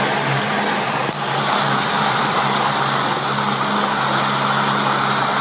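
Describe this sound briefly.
Steady low hum of a boat's motor running under an even hiss of wind and water.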